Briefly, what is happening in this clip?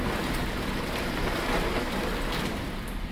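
Heavy rainstorm: a steady rush of rain with gusting wind buffeting the phone's microphone, rising and falling in loudness.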